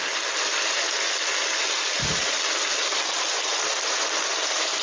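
Fried potatoes and carrots sizzling in a pan of beef apritada sauce: a steady frying hiss.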